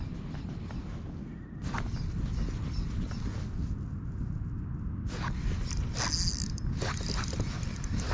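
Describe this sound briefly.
Spinning reel (Shimano Stella) being cranked to retrieve a lure, in spells with short pauses, over a steady low background rumble.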